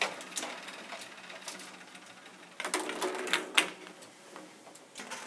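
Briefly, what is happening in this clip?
Plastic K'Nex mechanism of a home-built ping-pong ball fruit machine running.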